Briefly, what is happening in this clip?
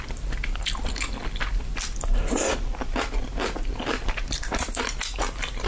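Close-miked eating of spicy instant noodles with kimchi: fast wet chewing clicks with some crunch, broken by several short, louder slurps of noodles.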